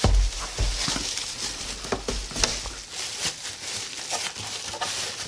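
Plastic bubble wrap crinkling and rustling as it is pulled off an LED grow-light panel, with scattered sharp crackles. Dull thumps about half a second and half a second in are the loudest sounds.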